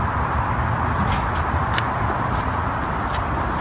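Steady, low-level outdoor background noise: a hiss with a low rumble under it, and a few faint ticks.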